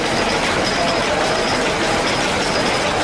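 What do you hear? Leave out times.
Large vertical four-cylinder stationary gas engine running steadily, a continuous mechanical clatter.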